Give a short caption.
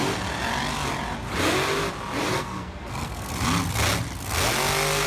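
Monster truck engines, supercharged V8s, revving hard and running at full throttle across a dirt arena, the pitch climbing and falling again and again, over a loud stadium din with a voice at times.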